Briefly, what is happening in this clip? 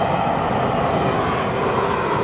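Air France Boeing 777-200ER's GE90 engines on low final approach with gear down, passing directly overhead: a loud, steady jet rumble and whine. The sound swells as the aircraft goes over.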